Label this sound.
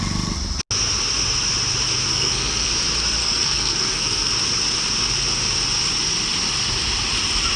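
motorcycle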